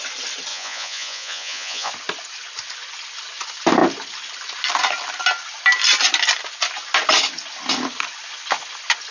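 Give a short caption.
Freshly steamed rice being stirred with wooden chopsticks in a large metal pot, with a steady hiss and scraping.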